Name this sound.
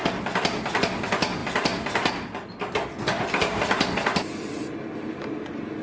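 power hammer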